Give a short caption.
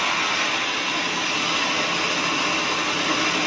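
Band sawmill running with its blade cutting lengthwise through a squared teak (Tectona grandis) block, a steady, even, high-pitched rasping noise.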